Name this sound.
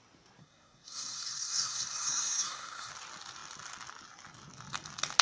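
frying batter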